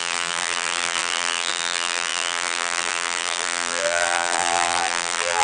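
Studio audience applauding and cheering, with high wavering calls in the first couple of seconds and a voice calling out about four seconds in.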